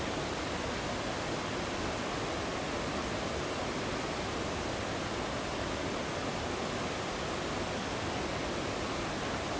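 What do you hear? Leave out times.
A rain-swollen mountain stream pouring over a wide weir and churning through the rocky rapids below: a steady, unbroken rush of water.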